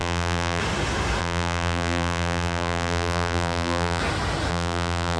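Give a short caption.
Outdoor parking-lot background noise: a steady low hum of a car engine running, under faint background chatter.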